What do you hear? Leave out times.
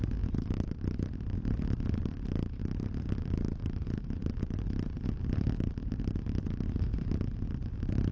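Wind buffeting the microphone of a camera mounted on a road bike at race speed, mixed with the rumble and rattle of the bike's tyres and frame over cobblestones.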